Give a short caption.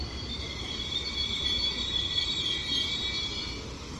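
An Alstom Coradia LINT 54 diesel multiple unit pulling in and braking.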